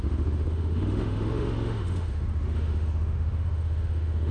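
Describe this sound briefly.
Yamaha Tenere 700's parallel-twin engine, fitted with an Akrapovic exhaust, running steadily as the motorcycle is ridden.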